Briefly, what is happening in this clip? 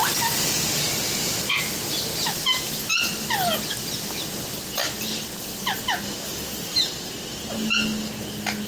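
Pet parrot making short, scattered chirps and squeaks, many sliding quickly up or down in pitch, with a few sharp clicks among them.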